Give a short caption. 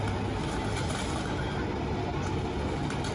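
A motor vehicle's engine idling steadily, a low hum under general street noise.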